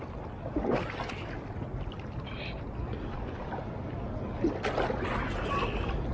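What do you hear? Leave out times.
Sea water sloshing and swishing around legs as someone wades through waist-deep surf, over a steady low rush of wind and waves.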